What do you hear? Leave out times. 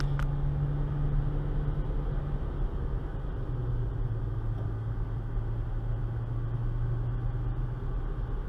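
Cabin sound of a stock 63 hp Ford Festiva with a manual gearbox towing a trailer down a steep grade: a steady engine drone that steps up and down in pitch a few times, over tyre and road noise. A few short sharp clicks sound through the cabin.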